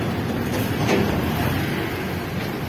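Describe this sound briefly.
Street traffic passing close by: a heavy truck.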